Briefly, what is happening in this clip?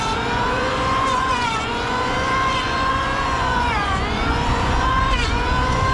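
A small engine running steadily at high speed.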